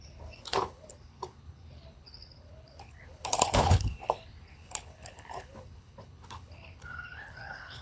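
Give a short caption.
Caged spotted dove shuffling and clicking about its wire cage.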